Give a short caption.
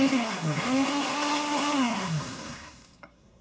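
Countertop blender pulsed over and over on dry eggshells, grinding them to powder. The motor spins up on each press and winds down when let go: a quick run of short pulses.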